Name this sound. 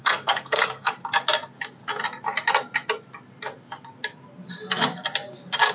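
spanner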